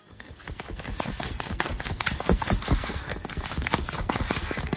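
A dog moving about hard on a blanket-covered couch: fast, irregular thumps and rustling that grow louder about a second in.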